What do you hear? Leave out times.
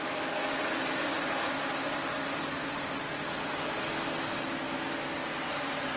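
Heavy diesel tractor and Claas Jaguar 860 self-propelled forage harvester running under load while chopping maize, a steady machinery drone with a few held tones.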